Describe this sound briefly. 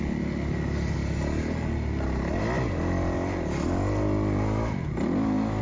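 Kawasaki KX250F single-cylinder four-stroke motocross bike ridden hard, its engine revving up and dropping back again and again through throttle runs and gear changes.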